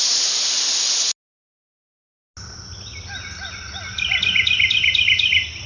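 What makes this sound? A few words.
rainforest ambience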